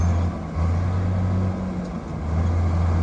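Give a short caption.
Heavy diesel earthmoving machinery, a bulldozer or dump truck.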